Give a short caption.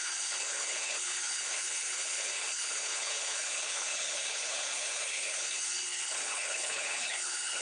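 Cordless Milwaukee M12 Fuel drill cutting into a cast aluminium valve cover boss to open up clearance, with a steady motor whine under the cutting noise. It starts with a few short bursts.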